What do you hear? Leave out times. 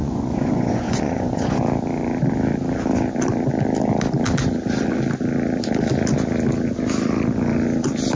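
Domestic cat purring steadily and softly.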